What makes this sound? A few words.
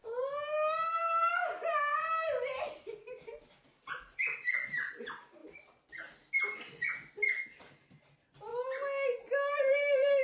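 woman squealing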